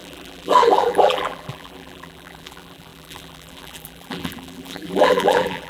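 A dog barking in two short bursts, about half a second in and again around four and a half seconds in.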